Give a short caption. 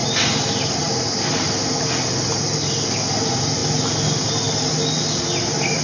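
Steady high-pitched drone of an insect chorus, with a few faint clicks and short chirps over it.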